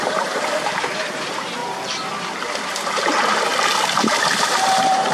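Shallow canal water splashing and dripping as a stick levers a clump of wet debris up out of it, with a louder splash near the end.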